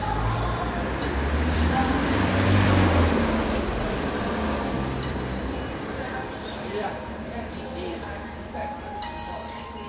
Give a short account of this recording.
in front of the temple, Election propaganda vehicles, Traffic Sound, Close to school, Zoom H2n MS+XY